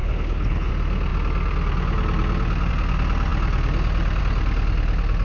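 Engine of a trackless road train, a locomotive-styled tractor towing open passenger carriages, running with a steady low hum as it drives slowly past close by.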